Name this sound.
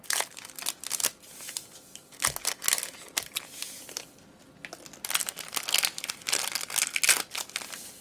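plastic packet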